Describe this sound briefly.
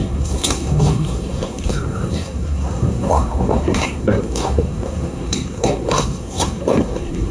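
Close-miked eating sounds of a person eating chicken curry and rice by hand: chewing and biting, with many scattered short wet clicks and smacks.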